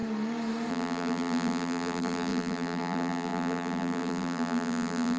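Turbocharged diesel engine of a four-wheel-drive pulling truck running flat out under full load as it drags the weight sled, its pitch holding nearly steady with slight wavering throughout.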